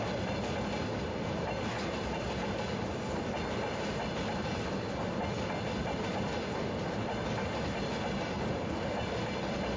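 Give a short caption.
Freight train of tank wagons rolling past behind VL60K electric locomotives: a loud, steady rumble of steel wheels on rail with a regular clacking over the rail joints.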